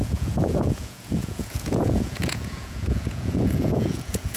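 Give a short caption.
Muffled rubbing and bumping of hands on a tablet's microphone as it is swung about, in irregular bursts with a few sharp clicks.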